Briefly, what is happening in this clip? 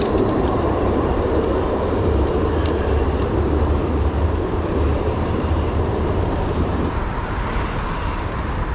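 Steady city road-traffic noise heard while riding a bicycle, with a constant low rumble underneath.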